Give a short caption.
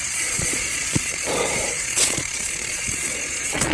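Mountain bike rolling down a dirt trail: tyre and rattle noise with the rear hub's freewheel ratchet clicking as the rider coasts.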